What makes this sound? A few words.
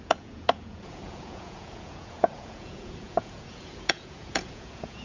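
knocking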